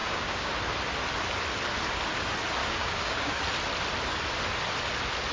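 River water rushing over shallow rocky rapids, a steady even rush.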